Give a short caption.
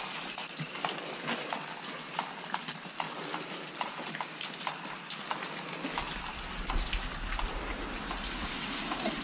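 Footsteps crunching and crackling over debris and litter on a wet, damaged floor.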